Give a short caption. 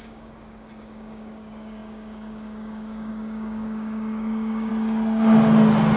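Lamborghini Miura's V12 engine running hard at speed.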